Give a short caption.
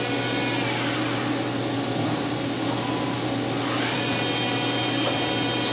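Okuma LB15 CNC lathe running under power: a steady hum and whine from the spinning spindle and drives, running smooth.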